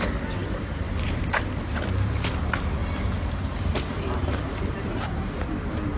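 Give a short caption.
Steady low outdoor background rumble with a few short sharp clicks spread through it.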